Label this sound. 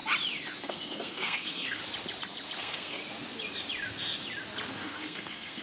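insects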